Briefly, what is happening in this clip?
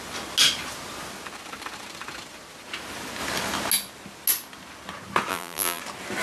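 Scattered small metallic clicks and taps at irregular intervals from hand work on a Suzuki Hayabusa's throttle cables and throttle body pulley, as the new cables are fitted.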